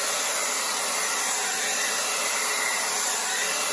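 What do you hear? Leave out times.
Hair dryer running steadily, a continuous even rush of blown air.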